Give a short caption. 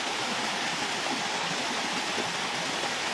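Small forest stream cascading over rocks into a shallow pool: steady rushing, splashing water.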